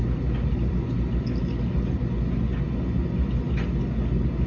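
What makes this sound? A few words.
mechanical hum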